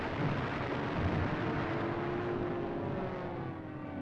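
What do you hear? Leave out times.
Fighter plane engines running through dives and turns, their pitch sweeping up and down.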